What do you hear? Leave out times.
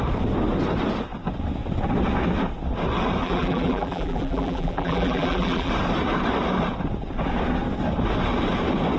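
Snowboard sliding and carving over snow, a continuous rough scraping hiss picked up close to the board, mixed with wind buffeting the microphone. It drops briefly a few times as the board turns.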